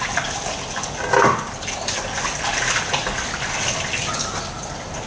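Tap water running into a stainless steel sink while bunches of watercress are rinsed and shaken under it. A brief louder knock comes about a second in, and a smaller one near the end.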